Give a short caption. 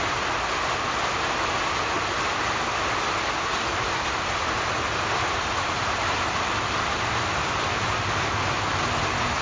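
A steady, even hiss with no distinct events: constant background noise such as a fan or the recording's own noise floor.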